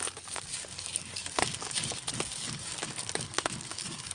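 Thin plastic food bag crinkling and crackling in scattered sharp bursts as it is handled and its curry emptied onto rice.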